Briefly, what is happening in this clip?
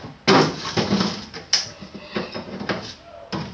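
Kitchen handling clatter as the freezer is opened and the chilled slime is taken out: a string of knocks and rattles.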